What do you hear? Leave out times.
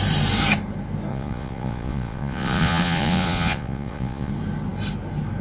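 Pencil scratching across textured drawing paper as long lines are drawn.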